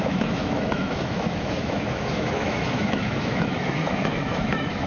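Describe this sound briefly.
Passenger coaches rolling past on jointed track: a steady rumble of steel wheels on rail, with clacks as the wheels cross a bolted fishplate rail joint.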